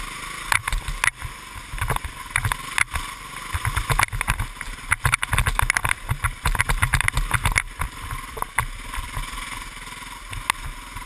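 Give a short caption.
Dirt bike engine running, heard muffled from a helmet-mounted GoPro, with frequent low thumps and knocks as the bike rides over a rough trail.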